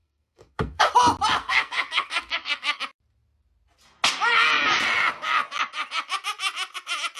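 Two bursts of a man's rapid, staccato laughing, about six falling 'ha' pulses a second, with a silent gap between them. Each burst opens with a sharp smack of a blow to the head.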